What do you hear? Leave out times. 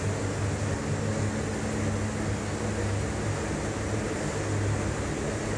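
Paint spray booth ventilation fans running: a steady, loud air rush over a constant low hum.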